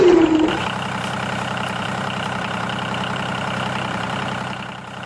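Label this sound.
toy excavator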